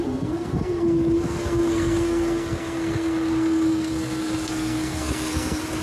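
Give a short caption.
Level crossing barrier mechanism humming steadily as the barriers rise after a train has passed.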